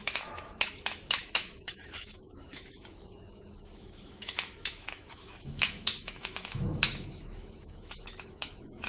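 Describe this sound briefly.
Steel spoon clicking and scraping against a small plastic bowl in quick, irregular runs while stirring a thin flour-and-water paste.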